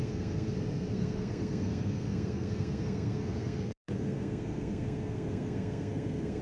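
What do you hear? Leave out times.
Jet airliner cabin noise in cruise: a steady low rumble of engines and airflow with a faint constant hum.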